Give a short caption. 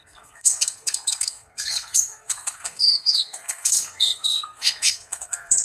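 Male purple-throated sunbird (kolibri ninja, Leptocoma sperata) singing a fast, continuous string of high, harsh chips, rattles and short whistled notes. These are the rapid rough phrases that bird keepers call "tembakan kasar".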